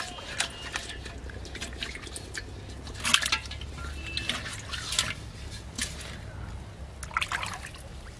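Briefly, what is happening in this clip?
Water splashing, sloshing and dripping in an aluminium pot of freshly caught fish as they are handled and lifted out.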